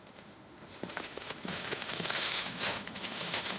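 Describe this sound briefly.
A taped cardboard box and its packing being torn open and unwrapped by hand: a long run of crackling, crinkling and tearing.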